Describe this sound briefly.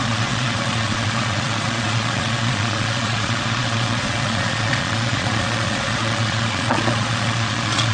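Eggplants frying in a pot of oil and tomato broth boiling in a pan, a steady sizzle and bubble over a low steady hum.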